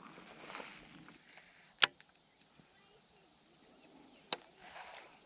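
Steady high-pitched insect buzz in summer vegetation, with two sharp clicks: a loud one about two seconds in and a lighter one about four and a half seconds in.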